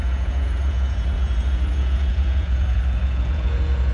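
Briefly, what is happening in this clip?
Steady low engine rumble of a diesel freight locomotive approaching along the track, mixed with the general noise of city traffic.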